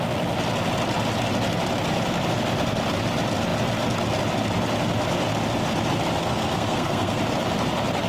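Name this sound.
dragster engine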